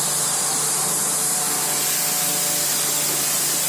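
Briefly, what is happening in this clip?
Steady hissing roar from an open blast furnace taphole as molten iron and sparks spray out, over a steady mechanical hum from the cast house machinery.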